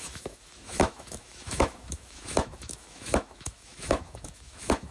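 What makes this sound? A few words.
catcher's mitt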